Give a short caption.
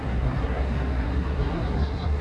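Street traffic: car engines running and passing in a steady low rumble.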